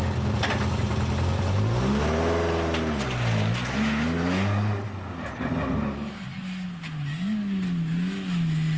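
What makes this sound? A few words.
car engine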